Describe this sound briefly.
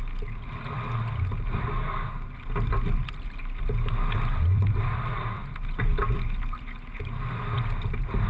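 Single scull being rowed at a low, steady rate of about 17 to 18 strokes a minute: water rushing along the hull, with sharp knocks from the oars and oarlocks recurring through the strokes.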